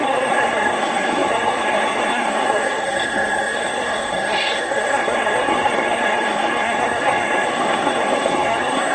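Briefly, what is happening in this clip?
1/14-scale RC construction machine running, its simulated diesel engine idling steadily.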